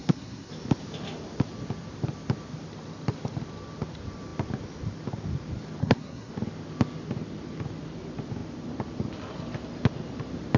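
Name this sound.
basketball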